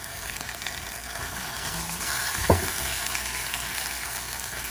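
Bacon strips sizzling in a hot frying pan while tongs move them around, the sizzle swelling a little about two seconds in. A single sharp knock, a little over halfway through.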